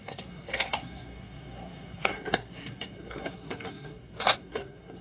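Dishes and cutlery clinking as they are handled: a string of separate sharp clinks, loudest about four and a half seconds in, over a steady low hum.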